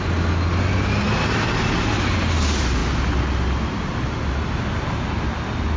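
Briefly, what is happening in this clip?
City street traffic.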